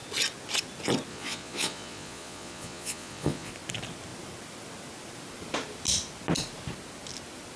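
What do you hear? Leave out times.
Light clicks and taps of small metal engine parts and steel tweezers being picked up and set down on a cutting mat.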